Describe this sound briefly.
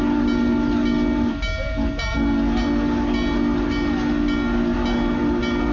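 Steam locomotive chime whistle, the whistle of Norfolk & Western 611, blowing a steady chord of several notes: two long blasts.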